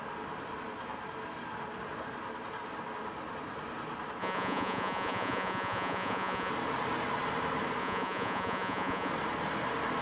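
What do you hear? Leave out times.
Mini vertical mill running with an end mill cutting a slot into a mild steel block.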